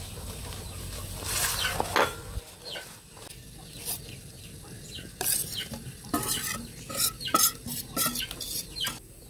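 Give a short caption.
Banana leaves rustling and crinkling as they are pressed into a metal pan.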